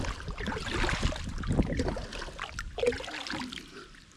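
Kayak paddle strokes: water trickling and dripping off the paddle blades and splashing as they dip, growing quieter near the end.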